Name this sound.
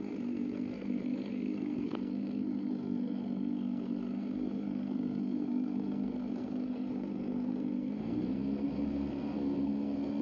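outboard motor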